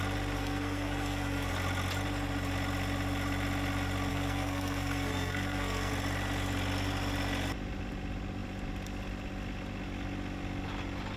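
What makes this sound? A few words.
tractor engine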